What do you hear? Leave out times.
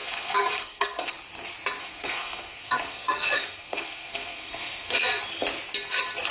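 A metal spoon stirring and scraping against a pot, with irregular clacks and scrapes, over the sizzle of onion-tomato masala frying in oil and ghee with freshly added ginger-green chili paste and ground spices.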